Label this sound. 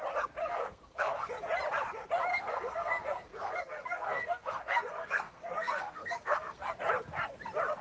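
dogs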